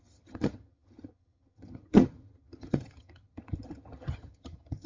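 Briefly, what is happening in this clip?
Plastic clamshell VHS case being handled: rustling, crinkling and light tapping.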